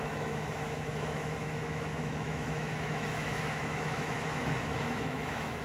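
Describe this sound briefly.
Caterpillar 352 hydraulic excavator working a dirt slope, its diesel engine running steadily.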